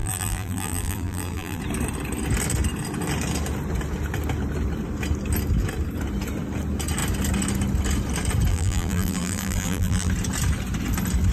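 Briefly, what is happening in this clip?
Horse-drawn four-wheeled carriage pulled by a pair of ponies, its wheels rolling over grass with harness and fittings jingling and rattling, and scattered sharp clicks that grow more frequent as it comes closer.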